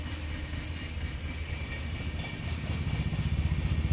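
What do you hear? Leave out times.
A train of LHB passenger coaches rolling past on the rails, a steady low rumble with light rattling.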